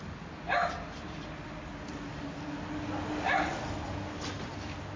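A dog barks twice, short yipping barks that drop in pitch, about a second in and again about three and a half seconds in, over a steady low engine hum.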